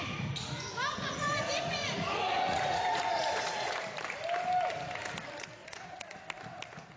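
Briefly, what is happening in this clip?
Basketballs bouncing on a gym's hardwood floor during play, amid the voices of players and spectators echoing in the large hall.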